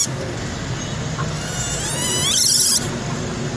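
Infant silvered langur giving thin, high-pitched cries that rise in pitch, one ending just after the start and another about two and a half seconds in: a baby calling desperately for its mother.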